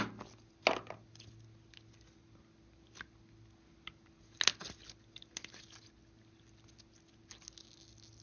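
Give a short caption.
Small plastic novelty containers being handled and opened, with a lid peeled off a plastic tub: irregular sharp clicks, crackles and crinkles, a few louder snaps among them, over a faint steady hum.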